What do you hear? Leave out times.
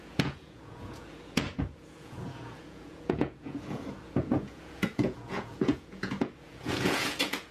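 Kitchen things being handled and put away on a wooden counter: plastic and glass containers knocking and clunking as they are picked up and set down, mixed with the rustle of plastic bags and packaging.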